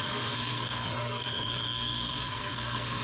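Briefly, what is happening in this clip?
Bench grinder grinding down a metal truck key pressed against the wheel: a steady harsh grinding over the motor's hum.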